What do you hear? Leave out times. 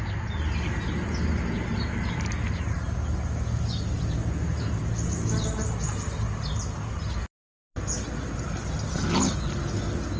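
Small songbirds giving short, high chirps in quick runs, over a steady low background rumble.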